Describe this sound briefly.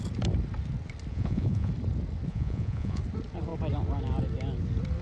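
Wind buffeting the microphone while riding an electric bicycle along a street: a constant, uneven low rumble.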